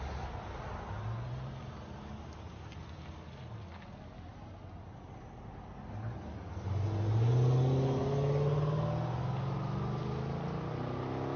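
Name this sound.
car exhaust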